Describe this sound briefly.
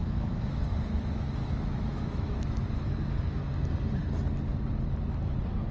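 Steady drone of traffic on the nearby freeway, with a few light crunches of footsteps on a gravel path.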